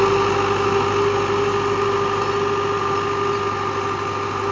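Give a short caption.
Fiat 640 tractor's four-cylinder diesel engine running steadily while pulling a tillage implement over prepared ground, under light load. The engine slowly fades as the tractor moves away.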